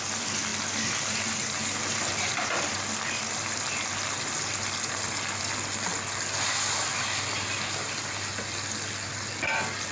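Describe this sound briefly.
Ground masala paste with spices frying in oil in a non-stick kadai: a steady bubbling sizzle as the masala cooks down.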